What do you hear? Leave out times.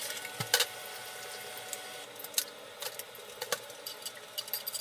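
Kitchen food-prep clatter: a knife tapping and scraping on a cutting board, with scattered small knocks and clicks.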